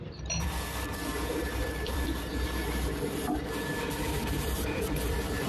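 Drill press boring a hole through a steel plate: the bit cutting steel under a steady machine hum with a thin, steady high whine. It starts suddenly a little under half a second in.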